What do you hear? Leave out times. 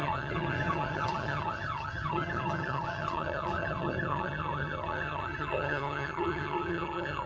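Emergency vehicle siren on a fast yelp.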